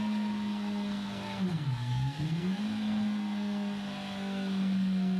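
Kawasaki Z900's 948 cc inline-four running hard on a dyno through a Scorpion RP1-GP slip-on exhaust. The revs sag slowly, then drop sharply about one and a half seconds in and climb straight back, before easing gradually down again.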